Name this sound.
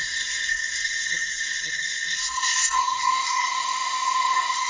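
rotary tool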